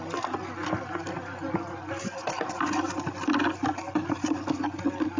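Barn owls shuffling about in the nest hollow: scratching and rustling on the nest debris and feathers brushing the microphone, with a louder knock about three seconds in, over a steady low hum.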